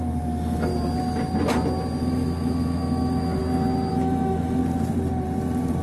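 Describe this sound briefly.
PC200 hydraulic excavator's diesel engine running steadily, heard from inside the cab, with a constant whine over it. Several sharp clunks and knocks are heard as the bucket digs out a ditch in wet peat.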